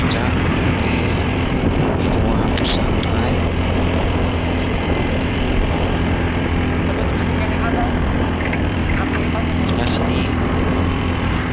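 Steady engine drone mixed with wind rush, heard on board a moving vehicle, with a few faint knocks.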